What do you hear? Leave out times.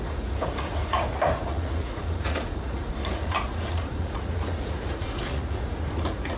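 Clear plastic food storage containers being handled on a countertop: scattered knocks and clicks of boxes and lids.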